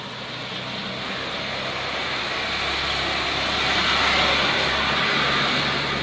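A motor vehicle going by on a road: engine hum and rushing tyre noise swell to a peak about four and a half seconds in and then ease off.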